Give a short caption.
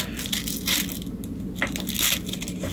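Hook-and-loop fastener on a belt's elastic keeper being ripped apart and pressed back together around nylon webbing: several short rips at irregular intervals, with rustling of the webbing in between.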